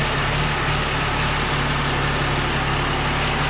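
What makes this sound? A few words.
diesel engine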